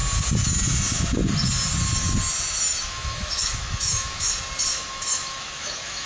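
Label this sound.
wind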